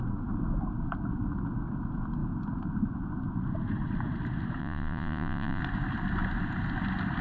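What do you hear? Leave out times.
Muffled underwater ambience picked up by a submerged camera.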